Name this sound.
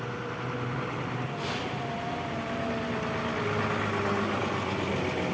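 truck engine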